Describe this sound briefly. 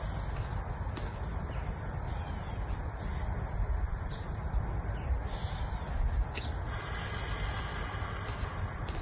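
Steady high-pitched chorus of insects from the summer grass and woods, unbroken throughout, over a low background rumble.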